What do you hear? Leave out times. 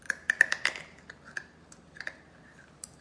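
A child chewing a small green skeleton-shaped candy.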